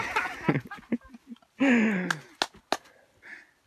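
A man's excited, breathy exclamations and laughter, then a few sharp snaps of twigs and pine branches breaking as he pushes through a tree, about two and a half to three seconds in.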